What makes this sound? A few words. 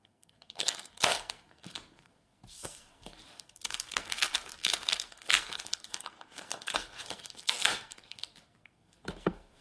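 paper packaging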